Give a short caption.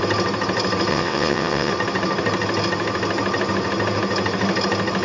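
Old drill press running steadily, its bit drilling a guide hole into a broken steel exhaust stud in a Ford FE cast-iron cylinder head. It has a fast, even chatter.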